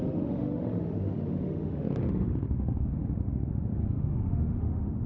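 Indian V-twin motorcycle engine running as the bike rides off in traffic, a loud, steady low rumble that starts abruptly.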